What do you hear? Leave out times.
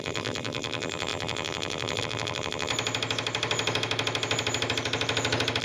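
Toy live-steam engine starting up and chuffing rapidly as it runs, driving a model airplane whirl ride.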